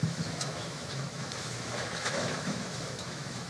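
Steady low room hum of a lecture hall, with a few faint scattered clicks and rustles.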